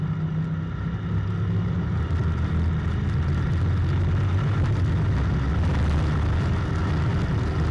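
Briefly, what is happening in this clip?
IMCA stock car's V8 engine running under load, heard from inside the cockpit, with a steady rush of noise over it.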